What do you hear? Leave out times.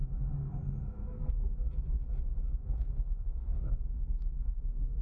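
A tram running on its rails, heard from inside the driver's cab: a steady low rumble of wheels and running gear, with a few sharp clicks as the wheels pass over rail joints and track crossings.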